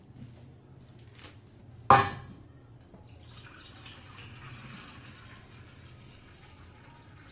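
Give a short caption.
Kitchen knife tapping and scraping on a wooden chopping board, with dry onion skins crackling as onions are peeled.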